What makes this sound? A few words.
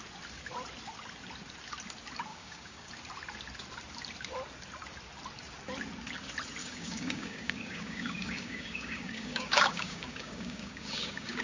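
stream water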